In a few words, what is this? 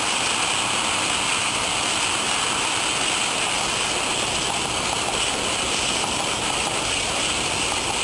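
freight train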